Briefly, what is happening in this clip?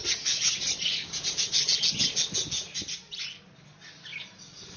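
A colony of budgerigars chattering and squawking, in rapid scratchy bursts that come and go.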